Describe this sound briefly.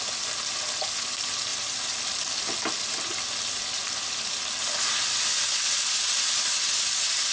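Minced garlic sizzling in hot oil in a pan, a steady high crackling hiss with a couple of sharp clicks.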